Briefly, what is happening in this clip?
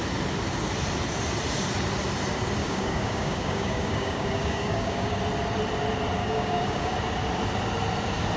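Shinkansen trains (an E3+E2 coupled set and an E5) pulling out of the station: steady running rumble and rolling noise.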